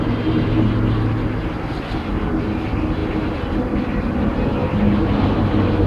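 Steady low mechanical hum and rumble with a few held tones.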